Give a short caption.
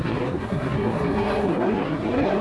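Wind buffeting the microphone.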